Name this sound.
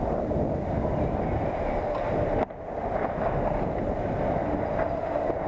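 skis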